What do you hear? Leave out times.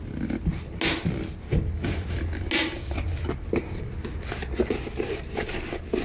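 Screwdriver prying at the worn sole of a leather shoe as the old sole is worked loose from the upper: irregular sharp clicks and short scrapes.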